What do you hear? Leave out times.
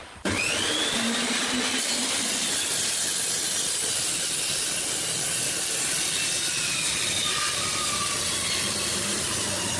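Bench-mounted table saw ripping a thick wooden board along a fence.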